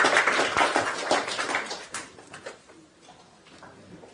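Audience applause dying away over about two seconds, a few last claps, then the room goes quiet.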